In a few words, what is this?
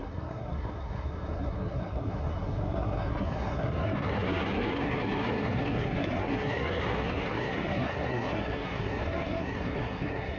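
wind noise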